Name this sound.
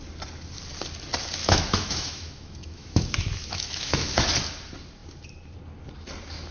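plastic wrap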